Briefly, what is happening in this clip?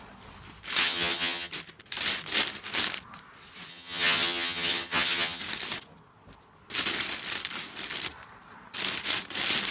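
Thin clear plastic vacuum storage bag crinkling in bursts as it is unfolded, handled and stuffed with clothes.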